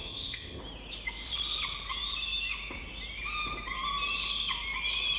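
Peregrine falcon chicks begging while being fed: many overlapping, high-pitched, wavering squealing calls, over a low steady hum.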